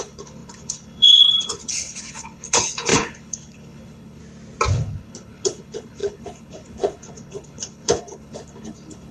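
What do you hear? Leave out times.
Hand screwdriver turning the screws that hold the metal cover onto a breaker panel: scattered small clicks and scrapes at irregular spacing.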